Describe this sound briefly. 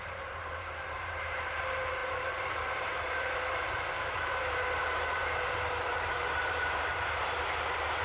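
Freight train rolling past at close range: a steady rush of wheels on rail from a long string of wagons, with a faint hum in a few tones that slowly drifts lower.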